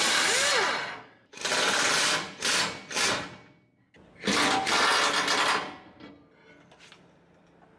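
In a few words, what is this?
air wrench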